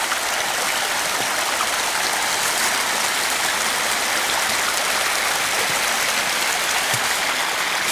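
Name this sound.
stream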